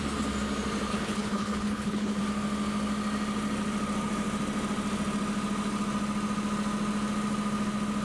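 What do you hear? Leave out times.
City transit bus idling at the curb.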